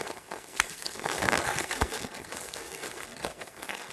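Long latex modelling balloon being twisted into a loop twist, its skin rubbing against itself and the hands, with a sharp click a little under a second in.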